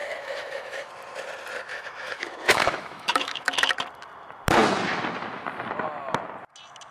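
Consumer aerial fireworks going off. A sharp bang comes about two and a half seconds in, with a scatter of cracks after it. A louder bang follows near five seconds and fades in a long crackling hiss before cutting off suddenly.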